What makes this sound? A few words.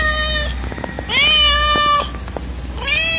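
cat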